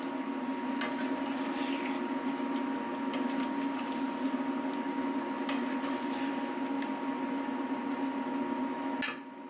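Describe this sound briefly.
Vegetables and tofu being tossed in a bubbling coconut-milk curry with two wooden spatulas: wet stirring sounds with light clicks of wood against the pan, over a steady hum and a thin high tone.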